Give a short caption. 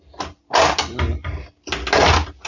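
Plastic frame clips of an LED TV panel being pried and popped loose by hand: irregular sharp snaps and knocks of plastic.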